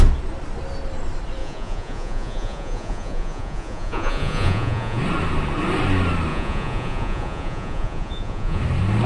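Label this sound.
car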